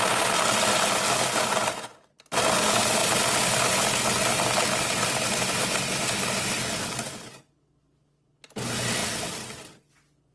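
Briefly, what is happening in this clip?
Countertop blender grinding whole biscuits into fine crumbs, run in four goes.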